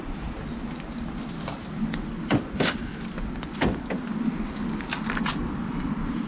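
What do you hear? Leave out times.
A handful of sharp knocks and clicks.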